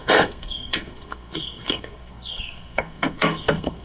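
Hand inletting of a flintlock lock into a wooden gunstock: a string of sharp taps and clicks of steel chisel and lock plate on the wood, with a louder quick cluster of knocks a little after three seconds in.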